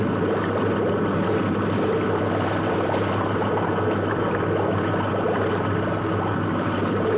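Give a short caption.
Water churning and bubbling as the Stingray submarine is lowered into its pen, over a steady mechanical hum.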